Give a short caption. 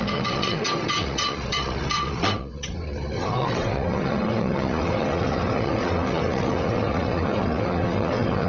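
Ship's cargo crane running as it hoists and swings a sling load of tyres: a steady machine drone whose low note repeatedly drops and rises again as the crane is worked, under a constant high whine.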